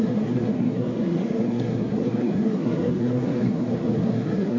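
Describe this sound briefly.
McDonnell Douglas MD-80's two rear-mounted Pratt & Whitney JT8D turbofans spooling up to takeoff thrust, heard inside the passenger cabin.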